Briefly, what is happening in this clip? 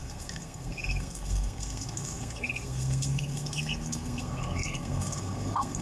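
Ducklings peeping faintly now and then.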